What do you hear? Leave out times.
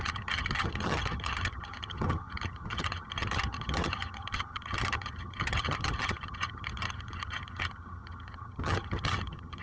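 Wind buffeting a mountain bike's camera microphone as the bike rides fast over a rough trail and path, a steady low rumble with frequent knocks and rattles from the bike jolting over bumps.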